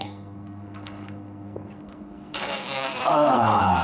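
A man's loud, drawn-out vocal cry that starts about two and a half seconds in and slides steadily down in pitch, with a few faint clicks before it.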